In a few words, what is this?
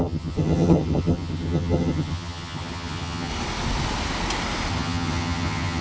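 car engine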